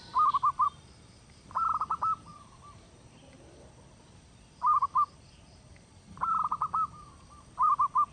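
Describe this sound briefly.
Zebra dove cooing.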